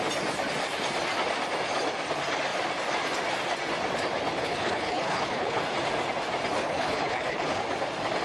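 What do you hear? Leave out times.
Steel wheels of a long RO-RO freight train of lorry-carrying flat wagons passing at speed, clattering over rail joints in a steady clickety-clack with sharp clicks.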